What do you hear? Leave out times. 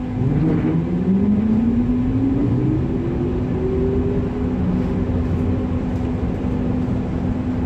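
Sofia T8K-503 tram pulling away.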